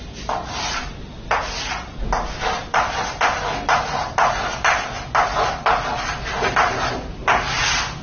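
Chalk on a blackboard: a quick run of short tapping, scratching strokes as small circles are drawn, several a second, with a longer scraping stroke near the end as a straight line is drawn.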